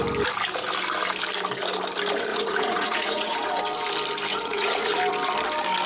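Tap water running and splashing into a plastic cup and a basin of water while hands rinse the cup under the stream.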